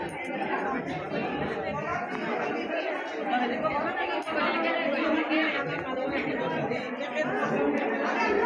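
A group of people chattering over one another, with a laugh about six seconds in.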